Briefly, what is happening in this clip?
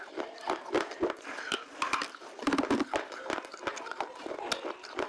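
Close-miked crunching and chewing of baked terracotta clay pot pieces.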